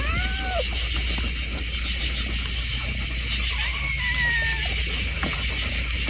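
Kittens meowing: three drawn-out meows a few seconds apart, each rising and then falling in pitch.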